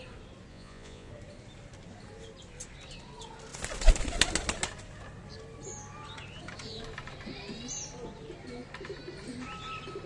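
Domestic pigeons in an aviary: a short, loud burst of wing flapping about four seconds in, with soft pigeon cooing and higher bird chirps around it.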